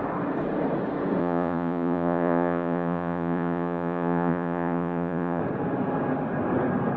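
Airbus A320neo's twin turbofan engines at takeoff thrust as the airliner lifts off and climbs away: a steady jet roar.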